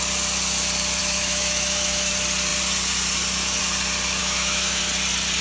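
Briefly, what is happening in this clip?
Electric angle grinder cutting granite, running as a steady harsh grind.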